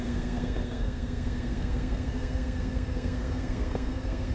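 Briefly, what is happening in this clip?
Twin electric motors and propellers of a My Twin Dream FPV model plane in cruise, heard from the onboard camera: a steady, unbroken hum.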